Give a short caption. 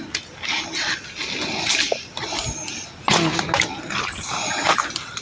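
Footsteps crunching irregularly through dry leaf litter and twigs.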